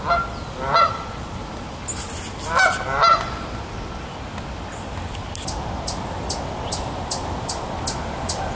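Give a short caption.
Canada geese honking.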